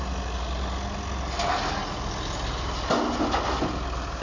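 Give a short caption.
Diesel engines running steadily: a Doosan DX140W wheeled excavator working as it digs and loads soil into a tractor trolley.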